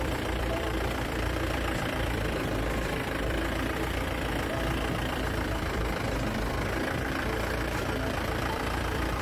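Safari vehicle's engine idling steadily.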